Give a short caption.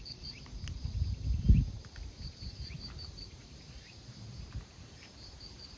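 An insect trilling in short, high-pitched runs of rapid even pulses, repeated with brief gaps between them. Low rumbling runs underneath.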